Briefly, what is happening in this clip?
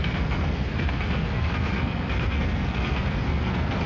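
Double-stack container freight wagons rolling past on the rails.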